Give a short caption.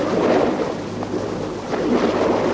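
Rough sea.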